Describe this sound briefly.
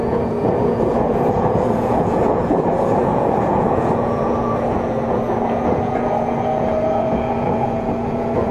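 Seibu 30000 series electric train heard from inside the car.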